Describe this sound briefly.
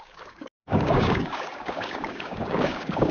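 Water splashing and sloshing around a kayak, with irregular paddle strokes.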